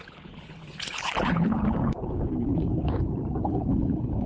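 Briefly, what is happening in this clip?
Water gurgling and sloshing close to the microphone on a pedal kayak.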